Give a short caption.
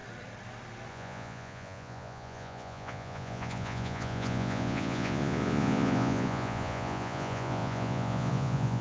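Motor vehicle engines running on the road, with a steady low hum.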